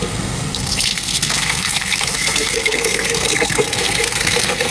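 Water being poured into a plastic blender jar, running steadily as the jar fills; the pour picks up about a second in.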